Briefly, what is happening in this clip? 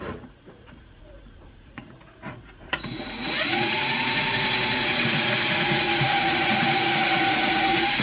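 An electric power tool's motor runs in two bursts.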